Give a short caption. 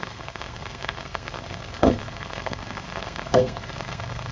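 Wooden mallet striking timber.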